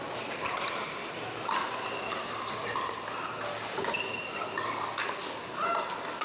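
Pickleball rally: the plastic ball is struck by paddles with sharp pops about once a second, ringing briefly in a large hall.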